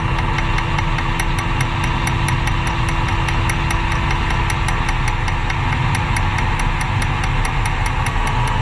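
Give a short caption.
Magni M-22 Voyager gyroplane's engine running at a steady, even speed, with a fast, even ticking over the drone.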